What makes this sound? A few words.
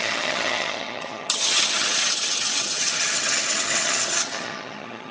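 welding arc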